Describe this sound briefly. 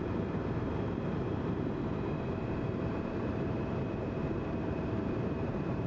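Tour helicopter in flight: a steady, loud drone of rotor and engine, with thin steady whining tones above it.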